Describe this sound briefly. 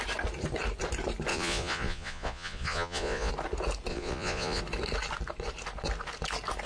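A person chewing and biting food close to the microphone.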